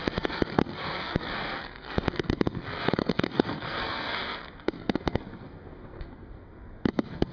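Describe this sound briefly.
Fireworks display.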